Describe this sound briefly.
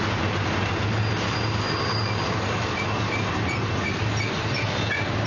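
Double-stack intermodal freight train rolling past on a curve: a steady rumble of wheels on rail with a low hum underneath.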